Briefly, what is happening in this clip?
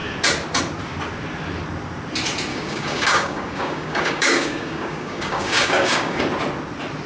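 Light knocks.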